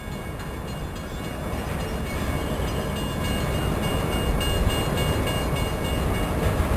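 Approaching New Jersey Transit train hauled by an ALP-46 electric locomotive, not yet in sight: a low rumble that grows steadily louder, with a few high steady tones over it.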